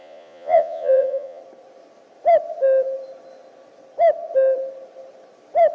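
A two-note hooting call repeated four times at even intervals, each a short note followed by a longer, slightly lower held note.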